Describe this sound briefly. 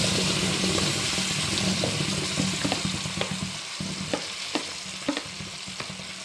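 Ground ripe jackfruit pulp sizzling and spluttering as it lands in hot ghee, the water in the pulp frying off in the fat.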